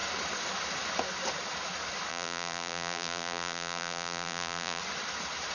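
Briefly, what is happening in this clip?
Ice axe picks and crampon points striking waterfall ice: irregular sharp ticks, about a dozen, over a steady hiss.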